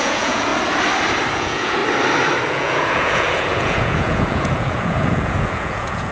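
Jet engine roar from a formation of four jet aircraft flying away after a pass. The roar dulls and fades, and an uneven low rumble takes over from about halfway through.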